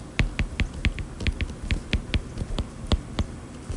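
Stylus tip tapping on a tablet's glass screen while handwriting: an irregular run of small sharp clicks, about four or five a second.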